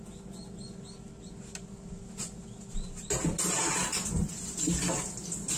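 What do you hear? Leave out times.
Kitchen clatter of a steel pot, its lid and utensils being handled: scattered clinks and knocks.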